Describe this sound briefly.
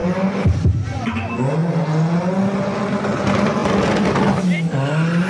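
Drift car doing smoky donuts.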